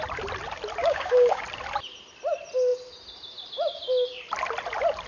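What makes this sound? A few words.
cuckoo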